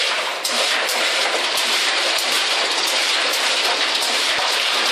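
Multihead weighing machine running: a steady, loud rain-like clatter of popcorn pouring through its stainless-steel hoppers and chutes, with frequent sharp clicks, about two a second and irregular.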